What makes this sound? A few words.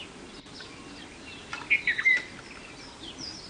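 rooster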